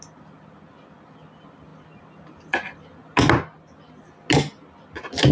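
Room tone, then about two and a half seconds in, four short knocks roughly a second apart: a green plastic knife cutting through a ball of dough against a granite countertop, and the knife being set down.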